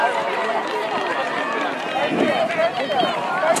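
Overlapping, distant shouts and calls from spectators and young players at a soccer match, none of them close to the microphone.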